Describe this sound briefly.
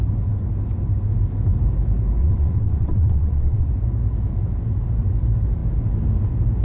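Steady low rumble of a car on the move, heard from inside the cabin: road and engine noise.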